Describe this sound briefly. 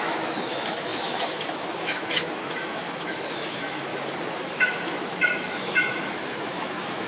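Steady high-pitched buzz of forest insects.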